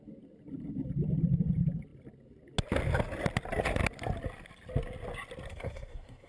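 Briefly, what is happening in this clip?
Firecracker exploding under the ice of a frozen puddle, heard through an underwater camera. A rushing sound and a low rumble build first.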